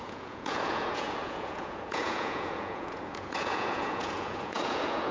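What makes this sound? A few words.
tennis ball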